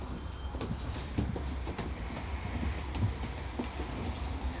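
Steady low rumble inside a moving bus, with scattered rattles and clicks from the vehicle.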